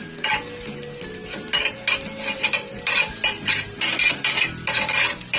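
Butter sizzling on a hot ridged grill pan as a metal spoon spreads it, with irregular scrapes and clicks of the spoon against the ridges.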